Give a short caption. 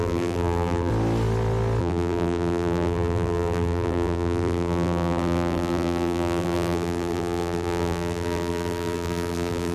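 Suzuki Satria FU 150's single-cylinder engine through an aftermarket Elmer racing exhaust with freshly repacked glasswool, running on a PE racing carburettor, heard while riding. The engine pitch climbs under acceleration and falls back several times.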